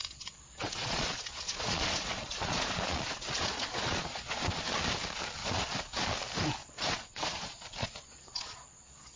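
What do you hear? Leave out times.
Dry bamboo husks and leaf litter being handled.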